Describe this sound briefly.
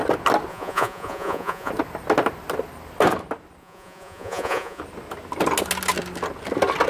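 Hard plastic foot massager housing pieces being handled and fitted together, giving an irregular run of knocks, clicks and rattles.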